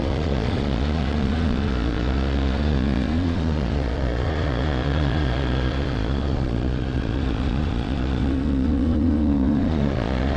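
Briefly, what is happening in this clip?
A road vehicle's engine running under load, its pitch repeatedly rising as it accelerates and dropping as the throttle eases or gears change.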